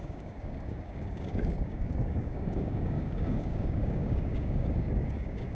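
Wind buffeting the microphone of a camera on a moving bicycle: a steady, dense, low rumble, with a few faint ticks.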